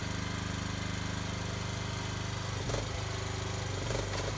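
Engine of a Landscape Buddy one-ton Chinese mini excavator running steadily with an even, rapid pulse as the boom and bucket are worked. The sound cuts out for a moment near the end, then resumes.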